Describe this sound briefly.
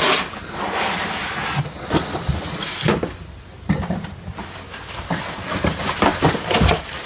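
Packaging handling: a cardboard box, molded pulp end caps and a plastic-bagged cutting machine rustling, scraping and knocking as the machine is lifted out of the box. Scattered rustles and knocks.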